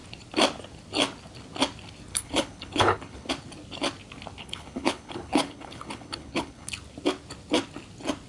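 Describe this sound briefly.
A person chewing and biting crunchy food close to the microphone.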